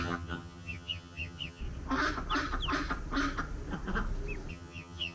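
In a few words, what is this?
duckling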